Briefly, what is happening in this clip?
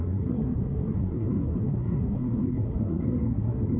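Steady low cabin roar inside a Boeing 737 MAX 8 in flight, from airflow and its engines, with a faint steady high tone above it.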